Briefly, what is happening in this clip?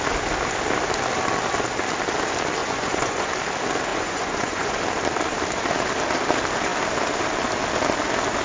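Steady rain falling on a surface, a dense even hiss.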